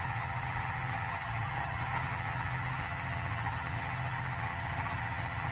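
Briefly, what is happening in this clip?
International UD-236 diesel engine idling steadily.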